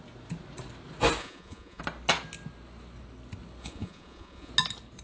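Metal potato masher pressing avocados in a glass bowl, making a few sharp clinks and knocks against the glass, the loudest about a second in.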